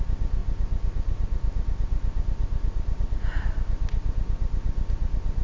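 Steady low mechanical throbbing, pulsing about nine times a second, with a faint steady whine above it. A short breath comes about three and a half seconds in, then a light click.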